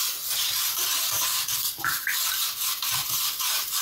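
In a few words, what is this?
rubbing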